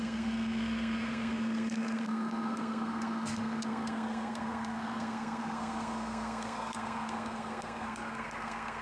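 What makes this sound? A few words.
engine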